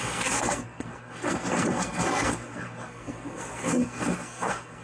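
Packaging rustling and cardboard scraping inside a cardboard shipping box as items are pulled out, in several short bursts.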